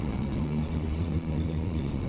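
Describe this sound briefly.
Regional passenger train passing along the platform.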